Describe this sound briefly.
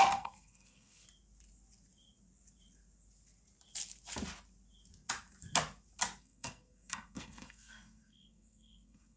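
Toothpaste slime being squeezed, poked and stretched by hand: irregular sharp, sticky clicks and pops.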